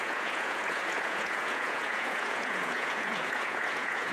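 A crowd applauding steadily: many hands clapping together in a dense, even patter.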